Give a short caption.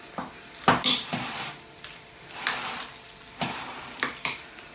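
A utensil knocking and scraping against a glass bowl while mashed potatoes are stirred, in irregular clusters of clicks and clinks.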